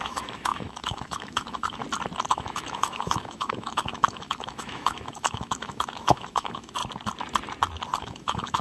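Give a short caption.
A small dog eating from a plastic bowl, a steady run of quick, irregular chewing and licking clicks.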